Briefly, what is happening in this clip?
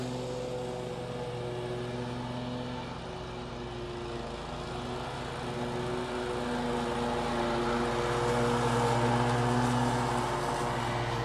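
Toro Grandstand stand-on mower's engine running steadily at working speed while it cuts soaking-wet grass.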